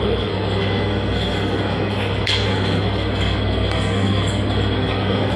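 Steady low hum and hiss of a small tiled room, broken once about two and a half seconds in by a single sharp tap of a canvas sneaker sole against the tile floor beside crushed orange halves.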